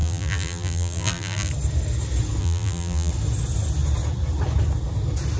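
A few faint light clicks of small metal parts being handled at a brass flare fitting on copper refrigerant pipe, in the first two seconds, over a steady low background rumble.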